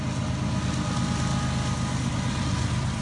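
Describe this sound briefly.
BNSF freight train rolling by.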